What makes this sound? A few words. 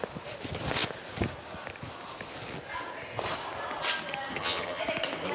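footsteps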